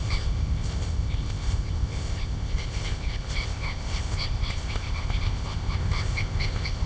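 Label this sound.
bird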